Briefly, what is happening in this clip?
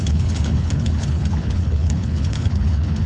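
Steady low rumble of a moving road vehicle's engine and tyres, heard from inside the cabin, with scattered light rattles.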